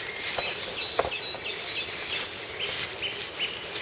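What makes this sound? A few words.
songbird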